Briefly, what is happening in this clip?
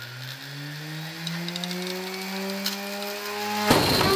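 A 9-inch grinding disc, driven far past its rated speed, spins up on a high-speed motor: a whine rising steadily in pitch.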